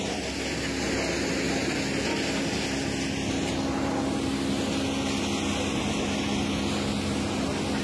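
SAMI Autofactory firewood processor running, its drum and conveyors turning: a steady mechanical drone with a constant low tone.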